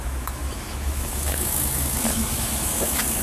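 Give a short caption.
A motor vehicle's engine running steadily.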